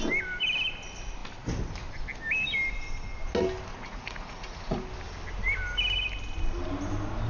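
Garden ambience: a bird repeats a short call that steps up in pitch, about every three seconds. Two sharp knocks come near the middle.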